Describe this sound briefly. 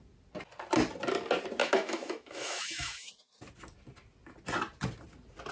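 Masking tape being pulled off the roll and torn into strips, with hands pressing and rubbing them down onto a plywood model boat hull: a run of short, irregular tearing and rustling noises.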